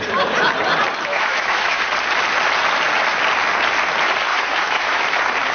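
Studio audience applauding steadily in response to a punchline.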